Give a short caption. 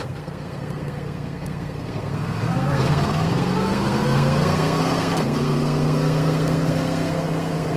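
Yamaha MT-10's crossplane inline-four engine heard from on the bike.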